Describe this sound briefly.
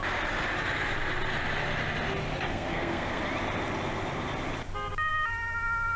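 A rushing noise of vehicles.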